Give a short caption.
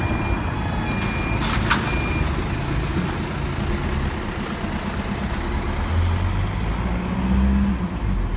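Level crossing warning alarm beeping in a steady, even pulse on two pitches while the barrier arms come down.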